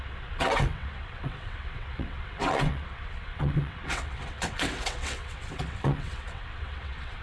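Plastic shrink wrap being cut and torn off a cardboard card box, with two longer crinkly rustles about a second and two and a half seconds in, then a run of light clicks and taps as the box is handled and its lid lifted. A low steady hum sits underneath.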